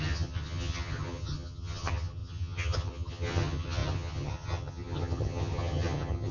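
A person chewing food close to the microphone, with a run of irregular small clicks and crunches over a steady low hum.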